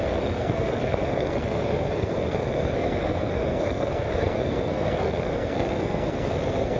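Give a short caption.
Apollo Jet Star microlight trike in level flight, its engine and pusher propeller running steadily.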